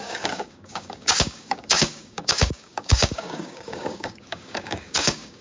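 Pneumatic TS-D58 flexi point driver firing flexible points into a picture frame's rebate to lock the backboard: five sharp shots at uneven intervals, with a longer pause before the last.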